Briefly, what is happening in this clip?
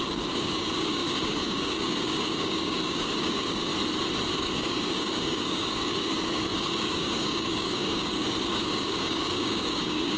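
Hot-air fluid-bed coffee roaster (Cafemasy) running, its blower making a steady rushing whir as it tosses green coffee beans around the glass roasting chamber. The beans are still pale, which marks the early drying stage of the roast.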